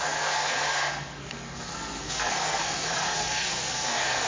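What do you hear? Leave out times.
Compressed-air paint spray gun hissing as it sprays paint onto a steel vehicle chassis frame.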